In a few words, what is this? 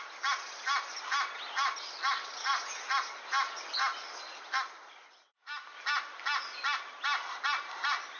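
goose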